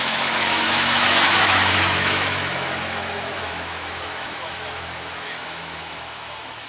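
A car driving past on the street: engine and tyre noise swell to a peak about one and a half seconds in, then fade slowly as it moves away.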